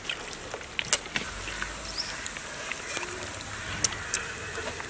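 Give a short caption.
Wet squelching and slapping of hands rubbing a thick curd and spice marinade into a whole skinned goat carcass on a steel platter.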